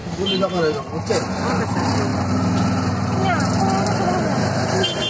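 Auto-rickshaw engine running steadily as it drives, heard from inside the grille-sided cab, with voices over it.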